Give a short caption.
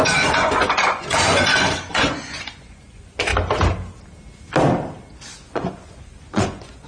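Kitchen clatter of dishes and utensils being handled on a counter.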